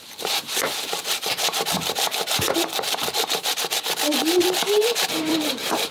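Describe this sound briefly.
Raw potatoes being cut and grated by hand.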